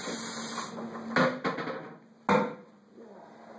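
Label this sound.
knock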